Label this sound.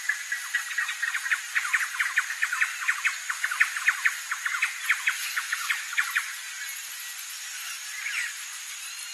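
animal calls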